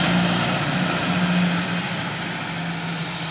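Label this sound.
car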